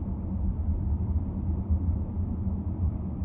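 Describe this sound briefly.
A car driving in city traffic.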